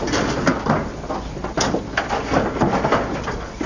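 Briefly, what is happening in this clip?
Cattle moving about inside a double-decker stock crate, their hooves and bodies knocking against the trailer's floor and sides in irregular knocks and clatters, over a steady low rumble.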